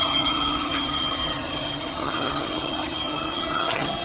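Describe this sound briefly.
The electric ducted fans of a radio-controlled A-10 Warthog model jet whine in flight.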